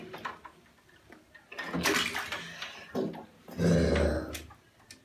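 Bathtub water splashing and sloshing as hands push toys through it, in two bursts about two and four seconds in, quieter between.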